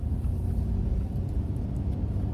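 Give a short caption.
Road noise inside a moving car's cabin.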